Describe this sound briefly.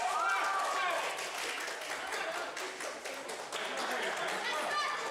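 Many voices chattering and calling out at once in a large, echoing gym hall.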